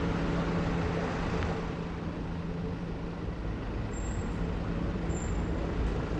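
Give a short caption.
Steady city road traffic noise from passing vehicles.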